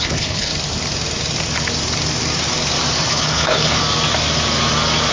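Steady wind and tyre rumble on a clip-on mic worn by a cyclist riding a road bike, with a few light clicks and a faint wavering tone in the second half.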